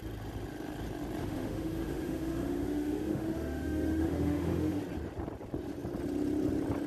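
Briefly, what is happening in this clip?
A 250cc ATV engine pulling the quad along, its pitch slowly climbing.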